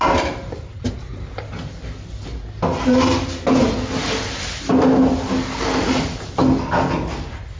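A few separate knocks followed by short scraping or rubbing sounds, like wooden objects being handled, the loudest a little over four and a half seconds in.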